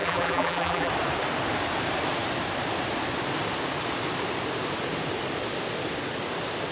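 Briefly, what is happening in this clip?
Heavy ocean surf breaking and washing up the beach.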